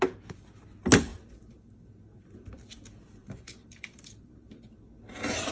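Rotary cutter and clear acrylic quilting ruler being handled on a cutting surface while cutting cotton fabric: three sharp knocks as the ruler and cutter are set down and shifted, the loudest about a second in, then light ticks, and near the end a short swish of the rotary blade slicing through the fabric along the ruler.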